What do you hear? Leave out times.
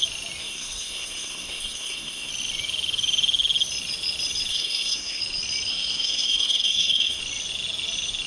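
Insects, crickets, chirping steadily in a high, pulsing chorus.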